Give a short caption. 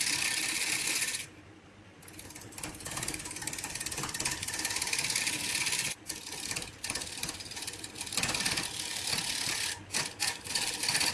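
A wood lathe spins a large cylindrical blank while a hand-held turning chisel cuts along its surface, making a dense scraping, shaving noise as the dark outer layer is taken down to clean wood.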